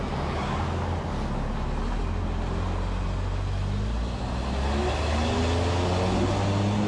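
Road traffic: vehicle engines running steadily, with one engine rising in pitch as it accelerates about four seconds in.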